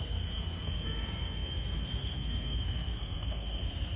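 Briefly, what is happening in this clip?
Insects droning steadily in several high, unchanging pitches, with a low rumble underneath and a few faint clicks.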